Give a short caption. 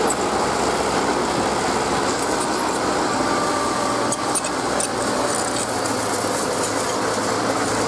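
Small crawler bulldozer's diesel engine running steadily under load as it pushes and spreads dirt.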